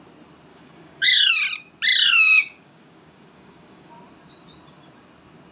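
Alexandrine parakeet giving two loud calls in quick succession, each about half a second long and falling in pitch. Faint high chirps follow a second or so later.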